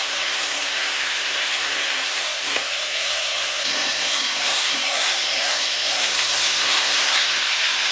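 Handheld plasma cutter fitted with fine-cut consumables, cutting sheet metal: a steady, loud hiss from the arc and its air jet.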